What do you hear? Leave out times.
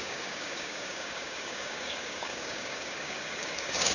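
Steady outdoor background hiss.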